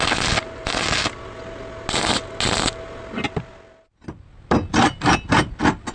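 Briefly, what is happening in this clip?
Stick (arc) welding on steel: the arc crackles and spits in many short bursts, like tack welds.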